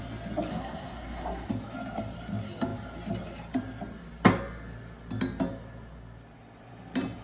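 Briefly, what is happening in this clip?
Wooden spatula stirring sugar syrup in a stainless steel saucepan.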